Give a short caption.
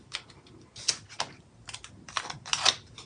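Paper stickers being handled and pressed onto planner pages: irregular light clicks and taps of fingernails on paper.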